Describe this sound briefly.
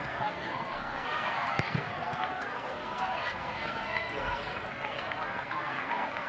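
Stadium ambience at a soccer match: a steady murmur of many voices from the crowd, with scattered shouts and calls from players and spectators, and a few faint knocks.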